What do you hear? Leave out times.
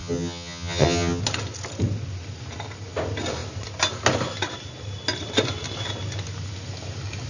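Mutton pieces frying in a pressure cooker, stirred with a perforated metal skimmer: repeated scrapes and clinks of the spoon against the pot over sizzling.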